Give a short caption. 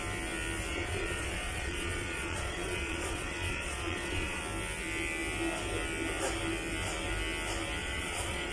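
Electric hair clippers buzzing steadily as they are run through hair on the head.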